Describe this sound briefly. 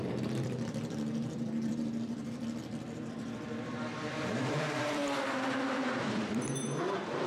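Ford Capri RS3100 touring car's Cosworth GAA V6 racing engine heard from inside the cockpit, its revs repeatedly rising and falling through gear changes.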